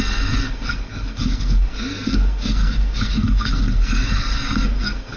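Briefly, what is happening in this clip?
LEGO Mindstorms NXT robot's servo motors whirring in repeated short runs.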